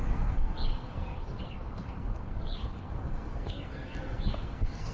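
Small birds chirping: short high calls repeating about every half second, a few with gliding notes, over a low outdoor rumble.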